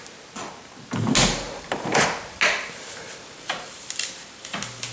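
A door being opened and handled: a run of sharp knocks and clicks, the loudest a little over a second in and two more around two seconds in. A steady low hum starts near the end.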